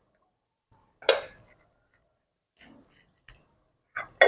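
A few short, separate knocks and clinks of steel kitchenware being handled, a pot lid and plates set down on the floor mat: one louder knock about a second in, faint ticks around three seconds, and two louder clinks near the end.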